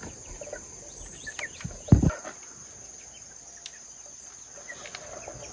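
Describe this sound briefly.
Chickens clucking and moving about.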